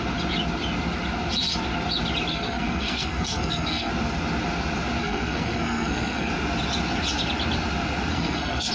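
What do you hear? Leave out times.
Birds chirping in short, scattered calls over a steady low rumble from a distant freight train hauled by Kansas City Southern de México GE AC4400CW diesel locomotives.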